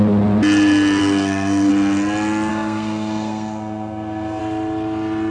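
Model airplane engine and propeller running in flight at a steady pitch, heard close up on board at first, then from the ground as the plane flies overhead. The sound changes abruptly under half a second in, and the pitch rises slightly a couple of seconds later.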